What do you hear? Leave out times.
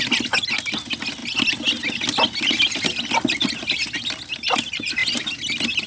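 Young chicks peeping constantly as they feed, with many quick taps of beaks pecking at a trough feeder.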